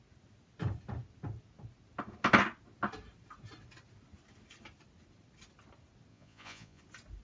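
Small desk items being handled and set down: a few scattered clicks and knocks, a cluster about a second in and the loudest about two and a half seconds in, with fainter knocks later.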